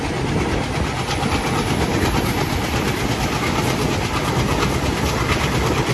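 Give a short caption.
WDG3A ALCo diesel locomotive's 16-cylinder engine running steadily under load as the train travels, over the clickety-clack of coach wheels on the rails, heard from a coach riding behind the locomotive.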